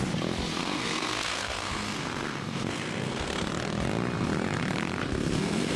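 Motocross dirt bike engines revving and running as bikes race on the track, rising and falling in pitch a little past the middle as a rider accelerates.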